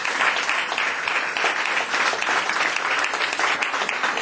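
Audience applauding in a small room: many people clapping steadily.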